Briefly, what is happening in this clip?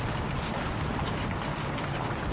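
Wind buffeting the microphone outdoors over a steady low rumble, with scattered light clicks of footsteps.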